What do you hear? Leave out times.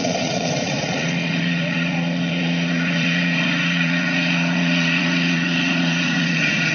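Twin radial piston engines of a Beech AT-11 aircraft running, a steady engine drone with a low hum whose pitch shifts slightly.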